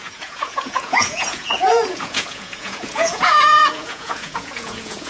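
Chickens clucking and calling: a few short arched calls, then a louder, higher held call just before three and a half seconds in.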